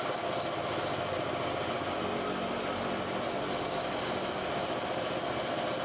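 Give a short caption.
Gravity-feed air spray gun spraying paint in a steady, unbroken hiss of compressed air, with the motor of the air compressor feeding it running underneath.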